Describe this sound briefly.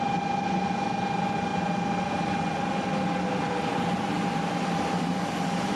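JR West 500 series Shinkansen trainset rolling slowly in alongside the platform: a steady rumble and hiss of the train running on the rails.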